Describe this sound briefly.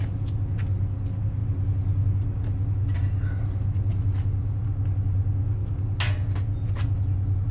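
A steady low mechanical hum with a handful of sharp knocks and clunks.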